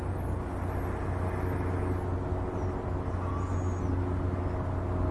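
Steady low rumble with a few faint steady hum tones over it, and a few faint high chirps in the first few seconds.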